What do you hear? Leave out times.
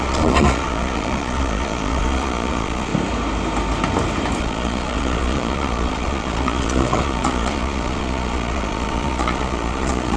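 Vimek 870.2 forwarder's diesel engine running steadily, with a thin steady whine from the crane hydraulics.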